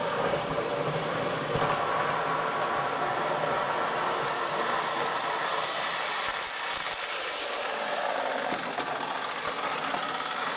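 1932 Ives toy electric train running on its metal track: a steady whirring rattle of the motor and wheels.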